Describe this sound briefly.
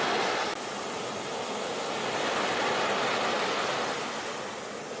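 Sea waves breaking and washing up a beach.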